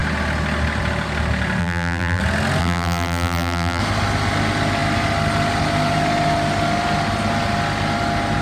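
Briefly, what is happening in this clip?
Kubota L3830 tractor's four-cylinder diesel engine running steadily.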